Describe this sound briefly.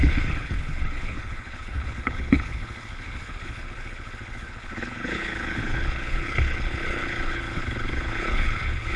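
KTM trail bike engine running and being revved, its pitch rising and falling with the throttle.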